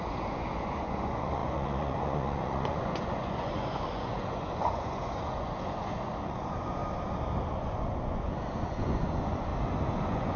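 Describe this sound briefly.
Steady road and wind rumble on the microphone of a camera moving through traffic.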